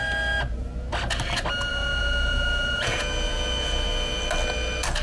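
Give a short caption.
Canon Selphy CP1300 dye-sublimation photo printer at work.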